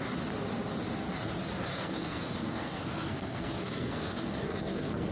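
A chalkboard duster wiping chalk off a chalkboard in repeated back-and-forth swishes, about two or three strokes a second, with a light knock near the end.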